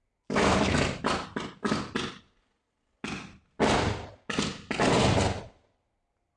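Pole-mounted electrical transformer blasting in an arcing short-circuit fault: a run of about nine sharp bangs, each dying away within a fraction of a second. Five come in quick succession soon after the start, then four more after a pause of under a second.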